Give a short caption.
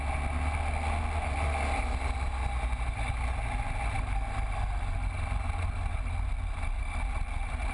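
Cagiva Elefant 900 motorcycle ridden slowly, its V-twin engine running steadily with a deep, even rumble.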